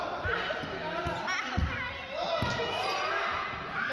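A group of students talking and calling out, echoing in a sports hall, with about four dull thuds on the floor during the first three seconds.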